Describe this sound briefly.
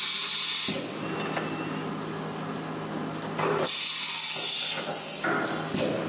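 Machine-shop noise.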